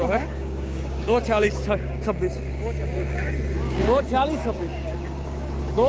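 A tractor engine running steadily under the voices of a crowd of men talking and calling out. The engine note dips briefly about three and a half seconds in.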